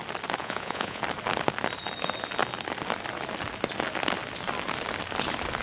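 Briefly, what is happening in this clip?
Steady rain falling on wet paving and puddles, a dense, even hiss of drops with fine ticks.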